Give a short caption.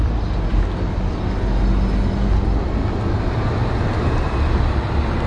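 City street ambience: steady road traffic with vehicles passing and a continuous low rumble.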